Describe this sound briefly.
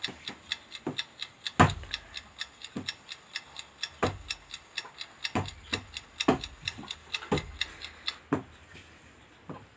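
Irregular clicking and ticking.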